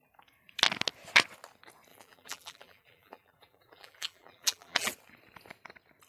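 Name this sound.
chewing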